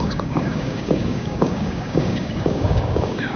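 Footsteps of a squad marching in step on a carpeted floor: soft knocks about twice a second, some with a sharper click.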